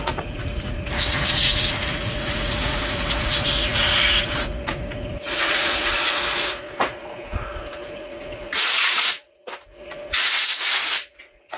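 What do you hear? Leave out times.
Pressurized spray hissing in several separate blasts on injector parts.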